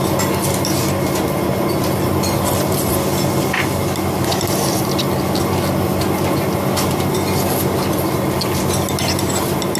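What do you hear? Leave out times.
Metal cutlery and a porcelain soup spoon clinking now and then against bowls.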